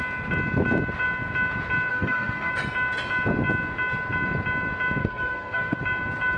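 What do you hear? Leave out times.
Freight train tank cars rolling past, their steel wheels clacking irregularly over the rail joints under a steady rumble. A steady high squeal rings over it throughout.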